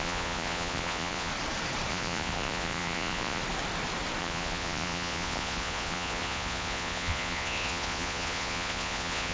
Morning atmosphere, medium rain, nearby small creek, distant traffic (handheld recorder, xy-stereo)